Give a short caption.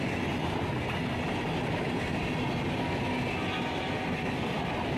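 Horn of a CSX GE AC4400CW diesel freight locomotive sounding three long blasts as the train comes up and passes close by.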